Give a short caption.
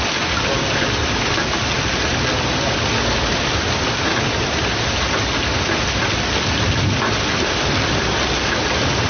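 Heavy rain mixed with hail coming down steadily, with scattered sharp ticks of hailstones striking.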